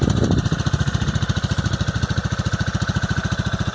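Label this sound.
buggy engine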